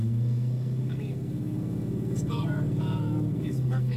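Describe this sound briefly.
Coyote 5.0 V8 of a 1979 Ford Fairmont heard from inside the cabin while driving.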